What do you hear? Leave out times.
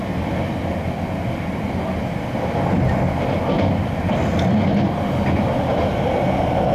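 Keisei AE-series limited express train running at speed, heard from inside the passenger car: a steady rumble of wheels on the track.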